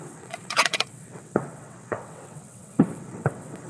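Sharp clicks and light knocks from a prone shooter handling a rifle: a quick run of about five high clicks about a second in, then single knocks roughly every half-second to second.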